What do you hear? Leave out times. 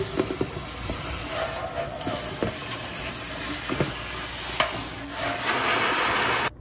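Kitchen faucet spraying water over a rubber plant's leaves and into a stainless steel sink as the plant is rinsed.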